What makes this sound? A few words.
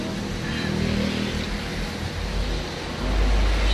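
road traffic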